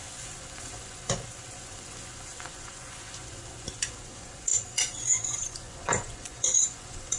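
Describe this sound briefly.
A metal spoon stirring shrimp into cooked basmati rice in a pot.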